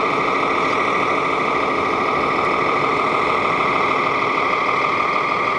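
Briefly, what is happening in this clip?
RC Volvo cement mixer truck running: a steady mechanical hum with a high, even whine over the noise of a busy hall.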